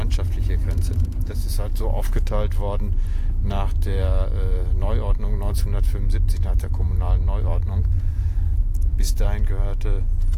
Driving a dirt road along the motorway, which so Rudi and Stefan cuts the shallow valley of Weetfeld two parts; two different communal areas and developments. The residents on the Bönen side of the motorway have not been very active against industrial developments on their side…
Wir fahren entlang der Autobahn auf einer unbefässtigten Strasse…
“Citizen Association Against the Destruction of the Weetfeld Environment”
(Bürgergemeinschaft gegen die Zerstörung der Weetfelder Landschaft)
Germany, 28 November, ~18:00